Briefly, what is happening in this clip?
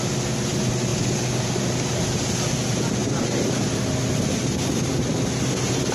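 A fishing boat's engine running at a steady speed, with wind on the microphone.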